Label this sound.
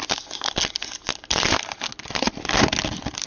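card pack wrapper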